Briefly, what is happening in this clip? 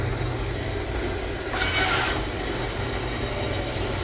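Bandsaw running steadily, its blade cutting short lengths off a white plastic tube.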